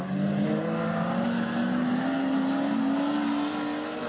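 Six-cylinder dirt-track speedway cars running on the track, one engine note climbing slowly and steadily in pitch as they gather speed, easing slightly near the end.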